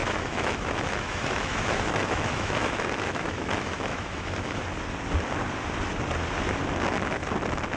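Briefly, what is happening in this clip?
Off-road motorbike engine running at speed under heavy wind rush on a helmet-mounted camera.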